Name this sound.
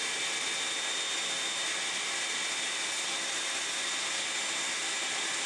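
electric motor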